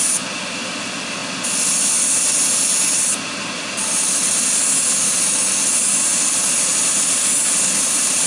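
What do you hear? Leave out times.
Airbrush spraying clear coat.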